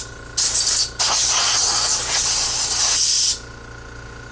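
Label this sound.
air blow gun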